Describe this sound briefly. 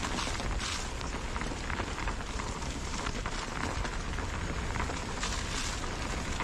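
Electric mountain bike descending a trail at speed: wind buffeting the camera microphone as a heavy rumble, with tyre noise on dirt and frequent knocks and rattles of the bike over roots and rocks.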